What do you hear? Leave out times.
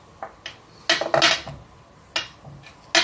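Scrapbooking materials being handled on a work table: irregular light clicks and taps, about a dozen.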